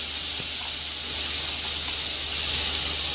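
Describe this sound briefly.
Onion, garlic and ginger paste frying in hot oil in a kadai: a steady sizzling hiss.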